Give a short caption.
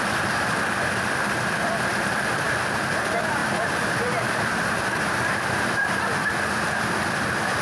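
Steady rush of flowing water, with faint voices now and then.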